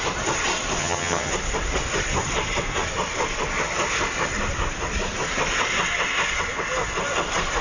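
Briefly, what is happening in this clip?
Passenger carriages of a steam-hauled train rolling past, their wheels clicking over the rail joints in a steady clatter, with a faint hiss of steam from the locomotive.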